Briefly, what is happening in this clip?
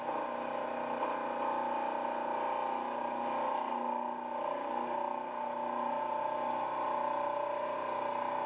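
Wood lathe running while a gouge cuts a spinning wood blank: a steady whine with the scraping hiss of the cut.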